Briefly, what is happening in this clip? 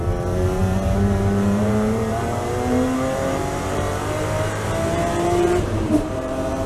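BMW M3 E36 race car's straight-six engine heard from inside the cabin, accelerating hard with its pitch climbing.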